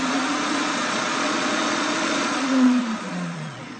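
Pampered Chef Deluxe Cooking Blender on pulse, blending heavy whipping cream and chocolate pudding mix into mousse: the motor runs at a steady pitch, then winds down, falling in pitch and fading over the last second or so.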